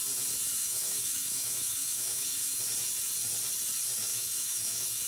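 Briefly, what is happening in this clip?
Clockwork wind-up toys running: a steady mechanical whirring and clattering of their spring-driven gears as they walk and wave.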